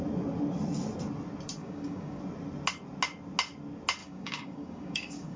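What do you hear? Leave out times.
Hand hammer forging a red-hot steel bar cut from a car spring on an anvil.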